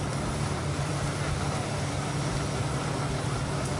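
A steady low mechanical hum, like an engine idling nearby, running evenly under a background hiss.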